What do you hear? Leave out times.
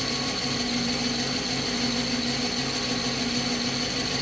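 Power tool motor running steadily at one pitch while cutting metal.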